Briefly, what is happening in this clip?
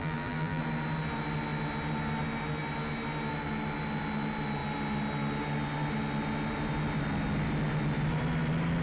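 A small drone's electric motors and propellers, heard from its onboard camera, make a loud, steady buzzing whine in flight.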